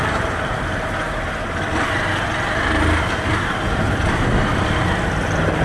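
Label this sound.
motorcycle engine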